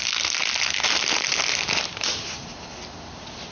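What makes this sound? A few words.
packaging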